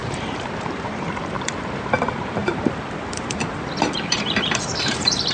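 Cast-iron Dutch oven lid, heaped with hot coals, being lowered onto the pot with a lid lifter: faint scraping and small ticks, then one sharp metal clink about four seconds in as the lid settles onto the rim.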